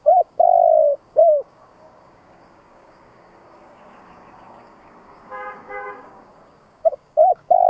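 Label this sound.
dove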